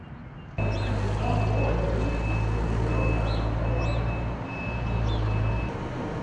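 Steady low mechanical hum with a thin, constant high whine over it, and a few faint short chirps. It comes in suddenly about half a second in, after a quieter start.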